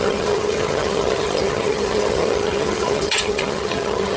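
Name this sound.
metal parts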